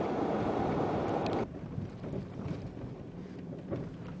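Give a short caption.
Road and engine noise inside a moving car.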